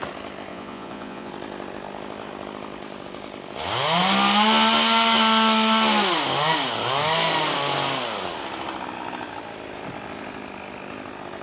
Soundscapes > Other
Stihl chainsaw
Crew from Malamute Tree Services uses a chainsaw to remove branches from a May tree at a residence in the Riverdale neighbourhood of Whitehorse, Yukon. Sounds include both idling and intermittent sawing. Recorded on handheld Zoom H2n in stereo on August 26, 2025.